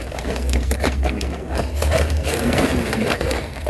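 Woven palm-leaf strips rustling and crackling as they are handled and tucked into the weave by hand: a faint, irregular scatter of small crinkles and clicks.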